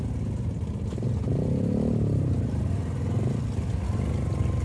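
Motorcycle engine running at low revs while riding down a rough dirt track. The revs rise and fall back briefly about one and a half seconds in.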